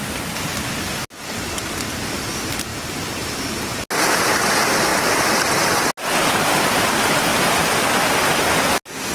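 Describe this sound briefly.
Steady rain falling on forest foliage, a dense, even hiss.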